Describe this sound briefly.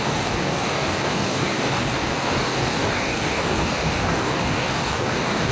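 A small cascade of water splashing steadily down over boulders.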